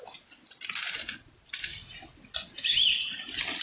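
Palm fronds rustling and crackling in irregular bursts as a hand pushes through and handles them, with a short bird chirp about three seconds in.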